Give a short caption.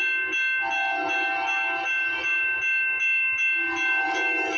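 Railroad grade-crossing warning bell ringing in fast, regular strikes with the gates down. The horn of an approaching Amtrak passenger train sounds in the distance now and then.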